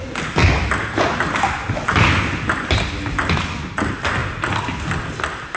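Table tennis rally: the ball clicks sharply off the bats and the table in a quick, irregular run of hits, echoing in a gym hall.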